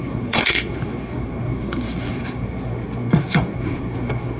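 Plastic butter tub being opened and butter scooped out with a table knife: a couple of sharp plastic clicks about half a second in, and two more knocks of the knife against the tub or plate a little past three seconds in.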